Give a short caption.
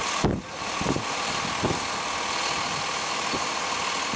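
Rear-loading garbage truck's diesel engine running steadily as the truck pulls up and stands.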